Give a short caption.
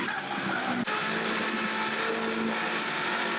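Vitamix 5200 blender's 2-peak-horsepower motor blending frozen mango chunks, milk and sugar into sherbet.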